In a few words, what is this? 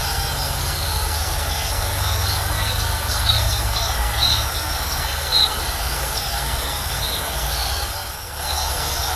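birds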